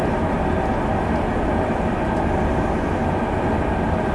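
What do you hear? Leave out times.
Steady running noise of an electric train heard inside the passenger car: a constant low rumble of wheels on rail, with a faint steady hum above it.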